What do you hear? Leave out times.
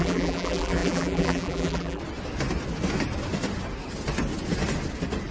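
Indian Railways passenger train running on a curving track, heard from an open coach window: steady wheel-on-rail running noise with a clickety-clack of clicks over the rail joints.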